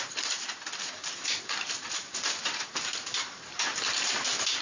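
Wooden handloom weaving Dhaka cloth: a rapid, uneven clatter of sharp wooden clacks, several a second, as the weaver works the loom.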